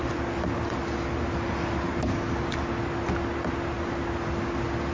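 About six scattered light ticks of an ink pen tapping and dabbing on a sketch pad while filling in black. A steady low hum sounds throughout.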